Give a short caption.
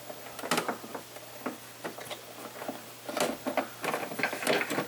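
Light, irregular clicks and scrapes of a homemade tri-wing bit, made from an L-shaped hex key, turning in a screw in a plastic record-player case.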